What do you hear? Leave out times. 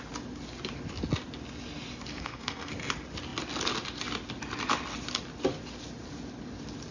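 Disposable gloves crinkling and rustling as they are pulled on and worked over the hands, with scattered light clicks and taps.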